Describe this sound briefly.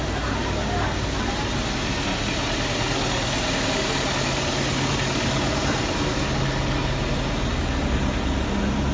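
Idling engines of parked police buses.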